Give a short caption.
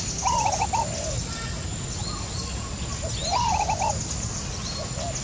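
Wild birds calling.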